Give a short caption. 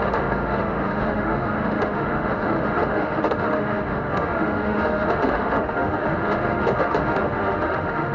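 Off-road buggy engine running under throttle, heard from on board as it drives over rough dirt tracks.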